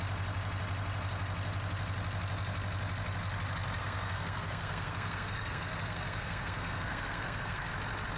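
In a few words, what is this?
truck engine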